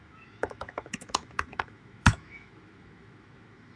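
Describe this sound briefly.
Computer keyboard keys clicking as a command is typed, in two short runs.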